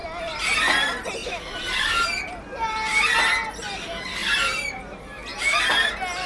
København, Denmark - Funny swings
Nørrebro is a funny disctrict. It's said that Denmark is the happiest country in the world. We can understand this as you can play (and drink and fraternize) at every street corner. Here is the sound of children playing in the swings.